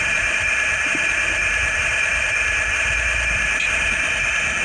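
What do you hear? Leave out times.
Sound decoder in an N scale BL2 diesel model playing an EMD 567 prime mover at idle through the locomotive's tiny speaker: a steady hissy idle with a thin ring of fixed tones.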